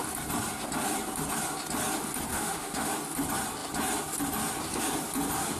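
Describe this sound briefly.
Steam locomotive hissing steam.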